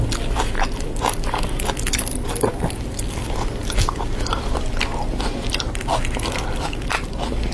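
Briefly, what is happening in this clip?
Close crackling and crunching of large prawns' shells being cracked and peeled apart by gloved hands, mixed with wet chewing: many sharp clicks with no steady rhythm.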